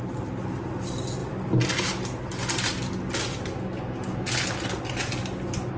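A beaded choker necklace being handled and set on a velvet bust display: a scatter of small metallic clinks and rustles from its metal settings and bead drops, with a soft thump about one and a half seconds in, over a faint steady hum.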